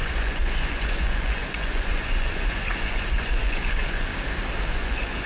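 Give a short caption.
Steady rush of stream water with an uneven low wind rumble on the microphone and a few faint ticks.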